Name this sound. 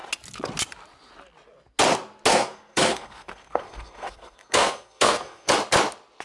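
pistol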